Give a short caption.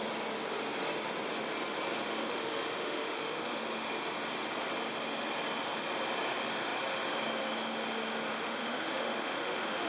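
Bobcat T770 compact track loader's diesel engine running steadily with a faint steady hum, as the machine scoops and carries dirt along a trench.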